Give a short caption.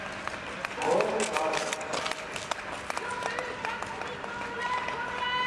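Indistinct voices at the rink.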